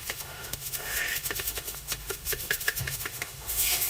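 Hands moving and fingers rubbing close to the microphone, with many small quick clicks and soft rustling.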